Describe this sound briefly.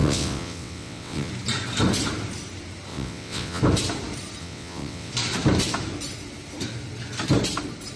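JH21 C-frame power press running continuously with a progressive die, stamping metal parts from coil strip.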